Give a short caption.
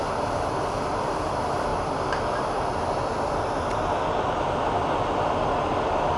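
Lathe running steadily with a pen blank spinning between centers, a constant mechanical hum.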